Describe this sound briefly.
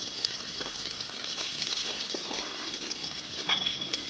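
Almonds, cashews, raisins and pistachios frying in hot ghee: a steady sizzle full of small crackling pops.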